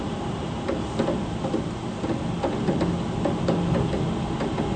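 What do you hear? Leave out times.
Heavy thunderstorm rain pouring down as a steady, even rush.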